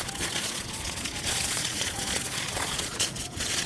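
Aluminium foil being folded and crumpled around a food parcel: a run of irregular crinkling crackles.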